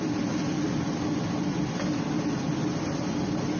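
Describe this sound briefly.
Vegetables stir-frying in a wok over a steady low drone from the stove, which runs on without a break.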